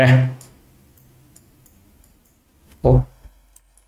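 A man's voice says "ok", then near silence, broken about three seconds in by one short voiced sound.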